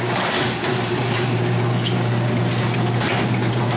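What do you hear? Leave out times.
Electric garage door opener running with a steady hum as the door rises, with a couple of brief scraping sounds.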